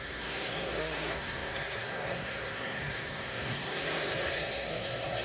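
Andis 5-speed electric dog grooming clipper, fitted with a two guard, running with a steady motor hum as it clips the hair on a small dog's head.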